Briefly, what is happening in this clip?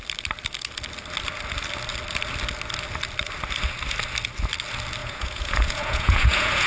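Skis running fast through deep, cut-up powder snow: a steady rushing of snow with many short low thumps as the skis hit bumps and turns.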